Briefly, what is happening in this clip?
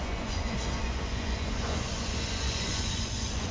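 A long freight train of autorack cars rolling past: a steady heavy rumble of steel wheels on rail, with thin high-pitched wheel squeals coming and going.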